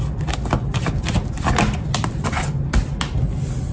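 A tarot deck being shuffled by hand: a run of quick, irregular card clicks and slaps, with one sharper snap a little before the middle.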